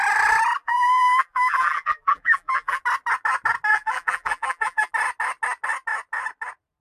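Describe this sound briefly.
Red junglefowl hen calling.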